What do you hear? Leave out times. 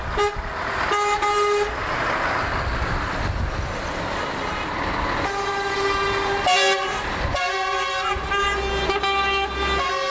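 A convoy of lorries passing with many truck horns blowing: long, overlapping blasts of different pitches, one held almost throughout, over the rumble of diesel engines.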